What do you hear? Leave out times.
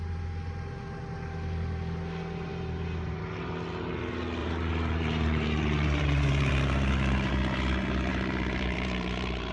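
Single-engine vintage light aircraft's piston engine and propeller flying past.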